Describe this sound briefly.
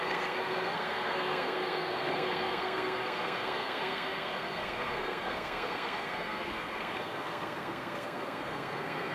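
Boeing 747-400's four turbofan engines running at taxi power, heard from a distance: a steady jet rumble with a thin high whine on top.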